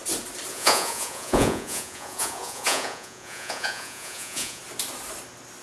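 Metal door hinges clinking and a heavy solid-core wooden door knocking against its frame as the door is lifted onto its hinges. It is an irregular run of sharp clicks and knocks, with one low thud about one and a half seconds in.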